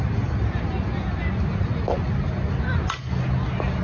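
A softball bat striking a pitched ball: a sharp ringing ping about three seconds in, with another sharp knock about a second before it. Both sound over a steady low outdoor rumble.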